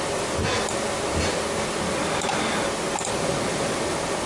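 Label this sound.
computer mouse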